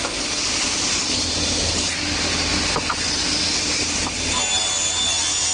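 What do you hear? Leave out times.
Sliding table panel saw running with its dust extraction, a steady machine noise with a low hum and a couple of small clicks.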